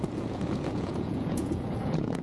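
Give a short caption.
Aerial fireworks display going off in a continuous barrage: many sharp booms and crackles follow one another closely throughout, over a steady low rumble.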